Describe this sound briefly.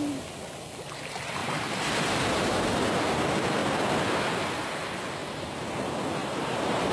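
Small waves breaking and washing up a sandy beach in slow surges, with some wind on the microphone.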